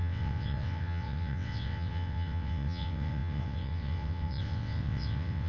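Diesel-electric freight locomotives running with a deep, steady engine rumble as a loaded limestone train led by GE BB36-7 units moves through the station yard, with a faint steady whine over it. Short high descending chirps repeat about once a second.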